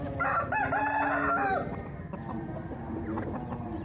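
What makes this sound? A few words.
rooster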